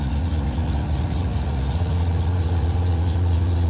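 Gas-engined street pickup's engine running hard under load while pulling a weight-transfer sled, a steady low exhaust note that grows slowly louder as the truck comes nearer.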